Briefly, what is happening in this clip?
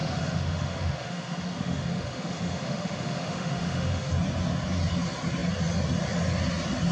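ATR 72 turboprop airliner's twin engines and propellers running as it rolls along the runway, a steady hum with a higher whine, growing steadily louder as the aircraft comes close.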